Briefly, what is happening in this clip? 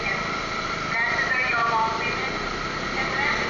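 Indistinct speech over a motorcycle running along a street, through a helmet camera's small microphone.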